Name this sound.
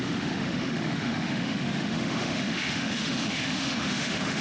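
jet aircraft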